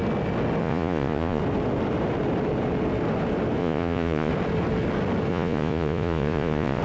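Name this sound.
motorcycle engine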